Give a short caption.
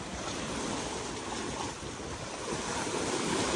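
Small sea waves washing and splashing over a rocky shore, rising and falling as each one breaks, with wind gusting on the microphone in low rumbles.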